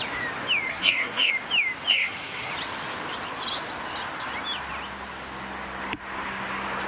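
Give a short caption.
Street ambience with a steady wash of traffic noise.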